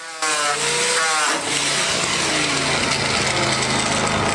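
Right-angle grinder with a sanding disc working the rusty steel wheel-well fender of a 2007 Chevy Silverado. About a quarter second in there is a sudden sharp break as the sanding disc bursts apart, and the grinder's whine falls away over the next second into a steady rough noise.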